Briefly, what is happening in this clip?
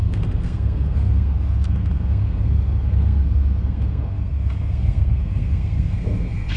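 Steady low rumble of a moving passenger train carriage on the rails, heard from inside the coach, with a few faint clicks.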